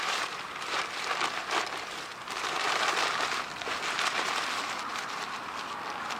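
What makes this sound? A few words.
campfire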